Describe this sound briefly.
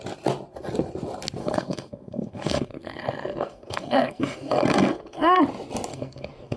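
Small cardboard LEGO box being handled and torn open at its perforated tab: irregular scraping, crinkling and sharp clicks of the cardboard.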